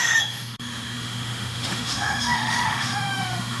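Gamecocks crowing. One loud crow ends in the first second, and a fainter, slightly falling crow follows about two to three seconds in.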